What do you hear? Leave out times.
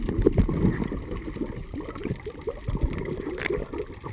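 Muffled underwater water noise on a submerged camera: low sloshing and gurgling as the water moves around it, with a few sharp clicks.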